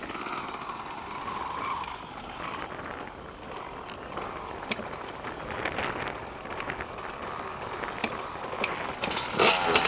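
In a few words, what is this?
dirt bike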